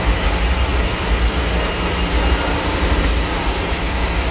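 Passenger train running, a steady low rumble with a noisy rush over it.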